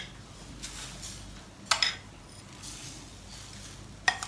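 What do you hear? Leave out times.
Metal spoon clinking and scraping against dishes while scooping granulated sugar.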